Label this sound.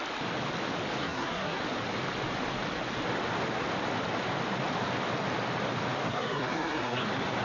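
stream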